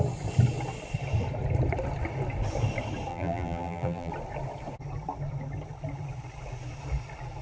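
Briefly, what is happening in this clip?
Scuba diver's exhaled regulator bubbles, heard underwater through a GoPro dive housing.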